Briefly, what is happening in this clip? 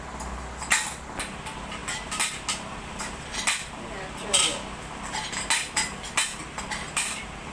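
Coins clinking as they are dropped one at a time through the slot of a metal can coin bank and picked up from a small pile on a wooden table.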